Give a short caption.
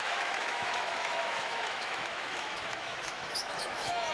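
Arena crowd noise during live basketball play, with a basketball being dribbled on the hardwood court and short sharp sounds of the play over the steady crowd.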